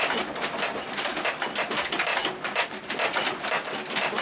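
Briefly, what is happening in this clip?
A house and its contents rattling and creaking as an earthquake shakes it.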